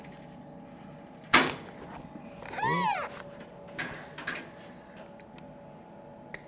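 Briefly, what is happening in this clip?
Clanks and clicks of a locking C-clamp being fitted and steel tools handled on a steel welding table.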